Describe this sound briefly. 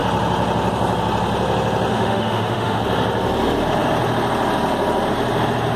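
John Deere 55 hp four-wheel-drive tractor's diesel engine running steadily under load as it pulls a two-bottom mouldboard plough through the soil.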